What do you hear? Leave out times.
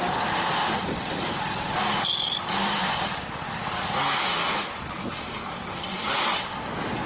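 Steady, loud noise of running motors.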